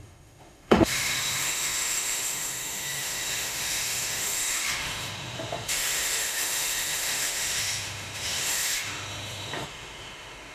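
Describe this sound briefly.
Table saw running and cutting through wood boards on a crosscut sled, a steady noisy cut with a high whine that shifts abruptly a few times.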